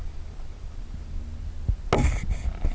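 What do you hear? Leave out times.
Low rumble of wind on the microphone.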